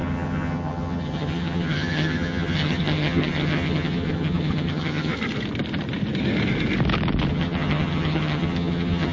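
Horses whinnying, twice, over a loud steady rushing noise full of crackles.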